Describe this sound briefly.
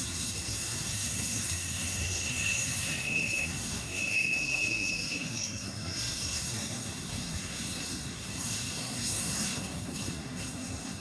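Double-stack intermodal freight train rolling past: a steady rumble of steel wheels on rail.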